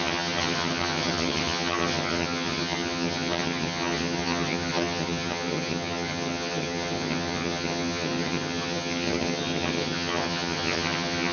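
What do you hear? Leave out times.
Heavy rainstorm: rain pouring down steadily with gusting wind, an even rushing hiss without break.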